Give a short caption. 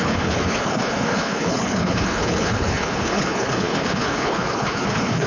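Diesel engines of an excavator and dump trucks running steadily, with scattered sharp metal clanks and knocks.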